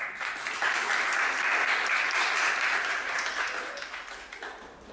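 An audience, mostly children, applauding: the clapping swells within the first second, is loudest around two seconds in, then dies away before the end.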